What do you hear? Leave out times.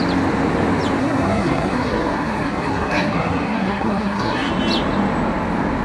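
Steady low background rumble like distant traffic, with short, irregularly spaced high chirps like small birds scattered through it.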